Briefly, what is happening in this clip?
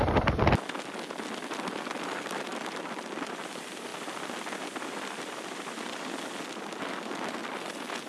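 Wind buffeting the microphone and road noise from a bus driving with its window open.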